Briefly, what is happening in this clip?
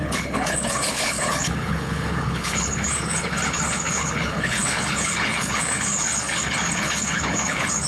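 Dump truck's diesel engine running steadily while its tipper bed is raised and a load of soil is dumped.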